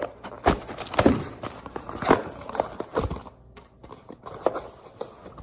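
A small paperboard box being opened and handled: irregular knocks, scrapes and rustles of the cardboard, with a few sharper clicks.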